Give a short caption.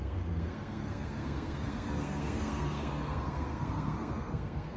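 Sinara-6254 trolleybus on the move: a steady low rumble of running and road noise with a faint motor hum.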